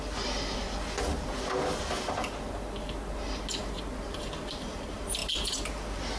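Scattered small clicks and taps from handling a small circuit board clamped in a metal bench vise, with a quick cluster of clicks about five seconds in.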